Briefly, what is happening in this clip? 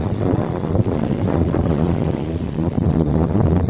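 Wind buffeting the microphone over sea surf breaking on a rocky seawall, with rough swells in level.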